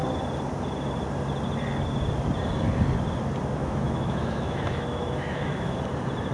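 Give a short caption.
A cricket chirping outdoors at night in short, evenly repeated high trills, over a steady low background rumble.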